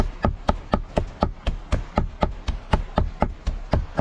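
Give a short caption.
Rapid, even chopping.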